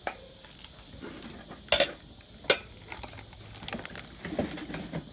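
Corelle tempered-glass (Vitrelle) bowls and plates clinking against each other as they are handled and unstacked: a few light clinks, with two sharp, loud ones about two seconds in and under a second apart.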